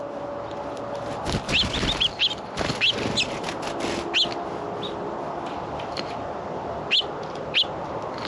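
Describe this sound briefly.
Small songbirds at a feeder close to the microphone.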